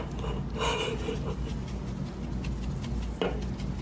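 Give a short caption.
A metal meat fork scraping and knocking against a pressure cooker's inner pot as seasoned pork ribs are moved around.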